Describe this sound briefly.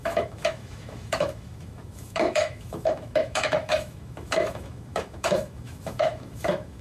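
A drumstick tapping against the rim of a paint cup.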